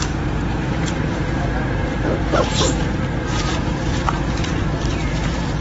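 Baby macaque giving a few short high cries about two and a half seconds in, with a single sharp click a couple of seconds later.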